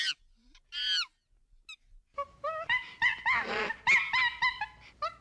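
A person imitating a monkey: a string of high-pitched "ooh-ooh-aah" hoots that bend up and down in pitch, two single calls at first, then a quick run of about a dozen.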